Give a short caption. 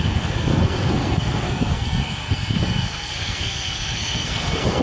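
Strong headwind buffeting the microphone of a cyclist's wearable camera while riding a road bike: a continuous, uneven low rumble that swells in gusts.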